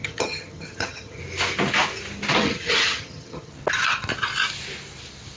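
Soft scattered rustling and light taps of grated cheese being sprinkled by hand from a bowl onto a pizza on a paper-lined baking tray. A bowl clinks once, sharply, about four seconds in.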